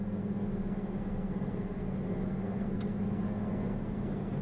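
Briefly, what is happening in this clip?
Ferrari F12's naturally aspirated F140 V12 on a chassis dynamometer, a baseline power run on the original map.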